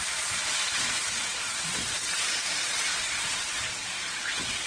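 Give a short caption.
Raw chicken thigh pieces sizzling loudly in hot olive oil and garlic in a nonstick frying pan, stirred with a spatula that knocks softly against the pan now and then.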